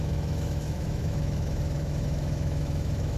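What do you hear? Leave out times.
KiHa 48 diesel railcar's engine running steadily, heard from inside the passenger car.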